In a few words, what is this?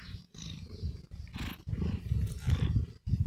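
cat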